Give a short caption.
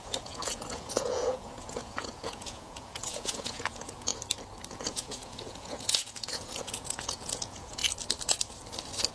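Close-up chewing and biting of raw red devil shrimp: wet mouth sounds full of small, irregular clicks and crackles.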